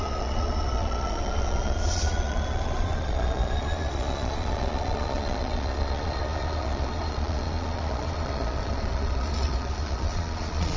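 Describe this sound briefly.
Class 66 diesel locomotive's two-stroke V12 pulling away with a train of engineering wagons: a deep engine rumble under a whine that rises steadily in pitch as it gathers speed, with a few short clanks.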